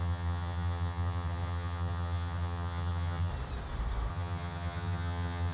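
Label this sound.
truck engine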